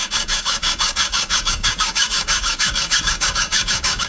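Hacksaw cutting through one wing of a stainless steel wing nut held in a bench vise, in quick, even back-and-forth strokes of about four a second.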